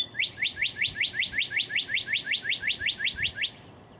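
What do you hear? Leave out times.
Male northern cardinal singing: three phrases of rapid, evenly repeated down-slurred whistles, each opening with a few slower notes, separated by pauses.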